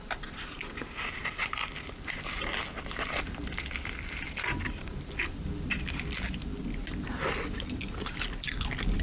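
Close-miked crackling and snapping of air-fried lobster tail and king crab leg shell being pulled and worked apart by hand, with soft squishes of the meat and a sharp click about four seconds in.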